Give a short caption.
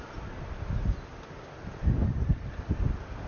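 Wind buffeting the microphone in irregular gusts, a rumbling that rises and falls throughout.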